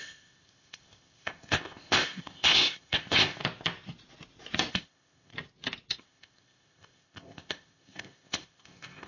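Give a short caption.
Handling noise from dismantling a Black & Decker 12V NiCd battery pack: scattered clicks, taps and scrapes of the cells, metal tabs and plastic case on a workbench.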